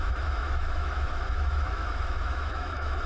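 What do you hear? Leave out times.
Wind buffeting the microphone of a camera on the roof of a moving emergency vehicle, a steady low rumble mixed with road and engine noise.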